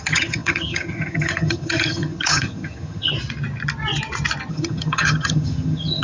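Hard plastic clicks and taps as the two halves of an LED string-light controller box are pressed and snapped together, irregular, with one louder snap about two and a half seconds in, over a faint steady low hum.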